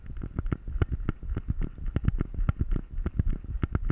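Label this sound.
dog harness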